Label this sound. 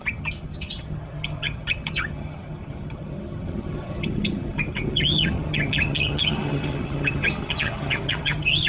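bird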